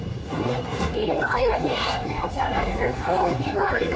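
Young children's high-pitched voices talking and exclaiming, starting about a second in.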